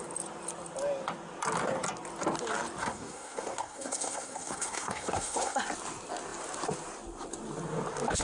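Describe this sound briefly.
Handling noise on a chest-worn body camera as the wearer moves.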